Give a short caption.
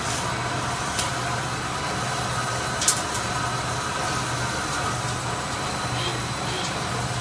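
Textile stenter frame running steadily, with its drive motors and fans making a constant mechanical hum over a low drone. A few faint clicks come through now and then.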